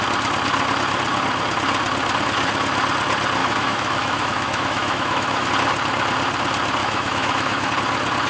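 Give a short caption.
Heavy-equipment diesel engine idling steadily.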